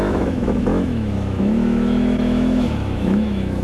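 Quad bike (ATV) engine running under throttle, the revs dipping and picking up again about a second in and again around three seconds, holding steady in between.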